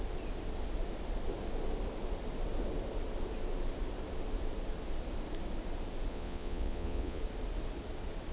Soundscapes > Urban
VEHCnst Distant construction machine in the forest with winter birds Lösen, Sweden
Recorded 15:14 12/01/26 Out in the forest what I think is an excavator or other construction vehicle is heard moving heavy things around, probably a couple hundred meters away. It’s quite quiet otherwise, though birds such as goldcrests and later a great tit and nuthatch call. Zoom H5 recorder, track length cut otherwise unedited.
Stereo, Birds, Daytime, Construction, Quiet, Karlskrona, Distant, Forest, Pine, Machine, Nuthatch, Vehicle, Goldcrest